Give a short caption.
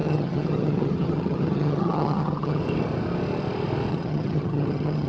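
Honda TMX125 Alpha's single-cylinder four-stroke engine running steadily at low speed, a low, even drone, with other motorcycle engines running close around it.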